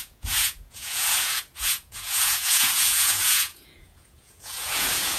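Sticky adhesive stencil transfer rubbed and pressed against a fuzzing cloth in several hissing strokes with short pauses between them, picking up fuzz so that it is less tacky.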